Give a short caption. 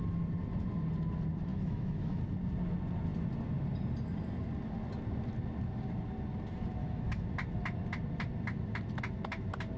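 Boeing 757-200 landing rollout heard from the cabin: a loud steady rumble of the wheels on the runway and the rushing air, with the engines' whine falling slowly in pitch as the jet slows down.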